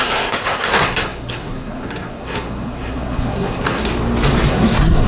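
Scattered light clicks and knocks, with a few low thumps near the end, over a faint steady hum.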